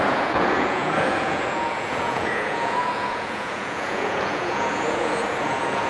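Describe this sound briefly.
Several 1:10-scale electric RC touring cars racing on carpet.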